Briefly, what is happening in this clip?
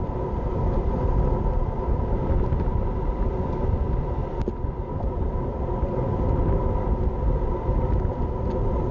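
Wind buffeting an action camera mounted on a road bike riding at speed with a group of cyclists, making a loud, steady rush. A steady hum runs underneath, with a few small clicks.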